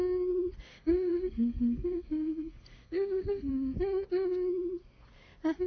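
A voice humming a tune in short phrases of held notes, pausing briefly about every two seconds.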